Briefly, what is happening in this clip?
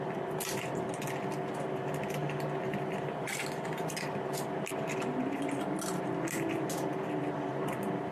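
Small metal screws, nuts and washers clicking and tapping as clear plastic eye shields are fitted to a bench grinder's wheel guards.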